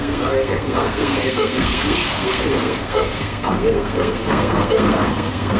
Ruppichteroth, inside supermarket
recorded july 1st, 2008.
project: "hasenbrot - a private sound diary"